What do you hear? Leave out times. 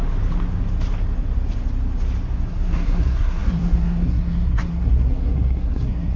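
Ford F250 pickup's engine idling steadily.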